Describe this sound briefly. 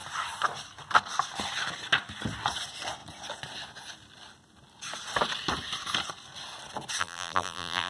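A hardcover picture book being handled and opened.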